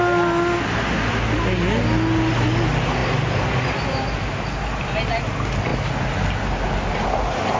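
A woman's long drawn-out shout, held on one note, ends about half a second in. A steady low rumble of vehicle traffic follows, with a few faint voices.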